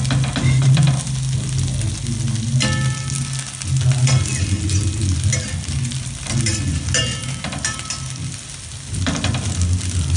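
Frikadellen (meat patties) sizzling and crackling in hot fat in a stainless steel frying pan. A metal spatula knocks and scrapes against the pan a few times as the patties are moved.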